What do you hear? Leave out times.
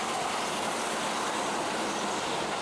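Keihan 5000 series electric commuter train passing close by.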